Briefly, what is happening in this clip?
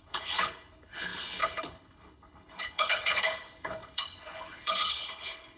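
Metal ladle scraping and clinking against a stainless-steel skillet as thick gravy filling is scooped out, a string of short strokes with a metallic ring.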